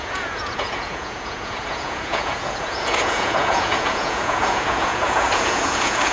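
Shinano Railway 115 series electric train approaching, its running noise growing louder, with faint clicks of wheels over rail joints. A few bird chirps at the start.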